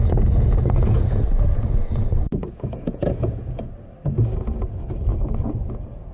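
Handling noise from a camera inside a hard plastic RC truck body: a low rumble for the first couple of seconds that cuts off suddenly, then a string of clicks and knocks as the body and camera are touched and moved.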